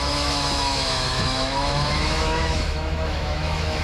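Diesel engine of a Case compact track loader running steadily, its pitch wavering slightly.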